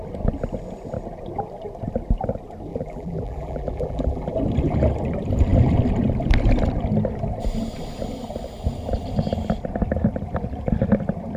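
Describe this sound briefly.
Scuba diver breathing through a regulator, heard through an underwater camera housing: a continuous low rumble of exhaled bubbles.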